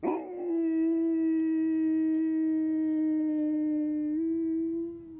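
Young husky howling: one long, steady howl that starts abruptly, steps up slightly in pitch about four seconds in, and fades near the end.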